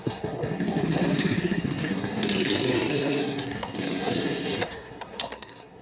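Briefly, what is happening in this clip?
Fast mechanical rattling and whirring from a blender's motor unit and its toothed drive gear while the gear is turned loose with a screwdriver.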